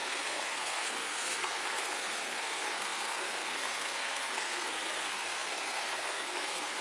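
Small forest stream running over rocks, a steady rush of water that cuts off suddenly just before the end.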